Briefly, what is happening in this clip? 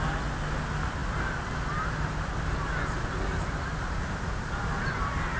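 Birds calling: scattered short calls.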